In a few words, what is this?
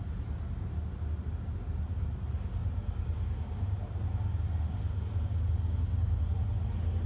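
ferry engine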